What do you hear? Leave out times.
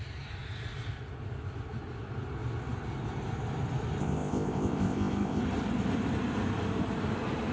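Diesel locomotive of a passenger train running past close by, its engine and the rumble of wheels on the rails growing steadily louder as it approaches.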